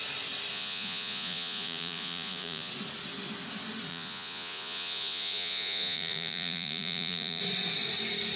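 Steady mechanical hiss and hum of a running chairlift, with a high steady whine that comes in about halfway through and gets a little louder.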